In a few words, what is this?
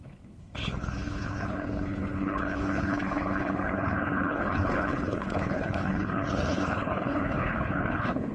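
engine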